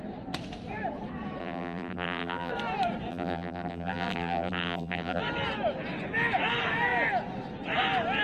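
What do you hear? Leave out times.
Men shouting to urge on a pair of bulls in a pulling contest.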